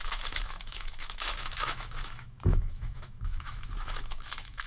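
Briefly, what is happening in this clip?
Trading card pack wrappers being ripped open and crinkled, pack after pack, in repeated spells of tearing with a few sharp knocks in between.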